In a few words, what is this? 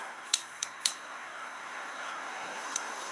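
noise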